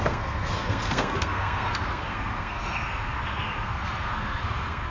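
Outdoor background of a steady low rumble, with a few light clicks and knocks in the first two seconds and faint short chirps around the middle.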